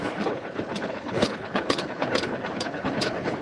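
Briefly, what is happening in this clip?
Toboggan sled rattling and clacking as it runs down its track.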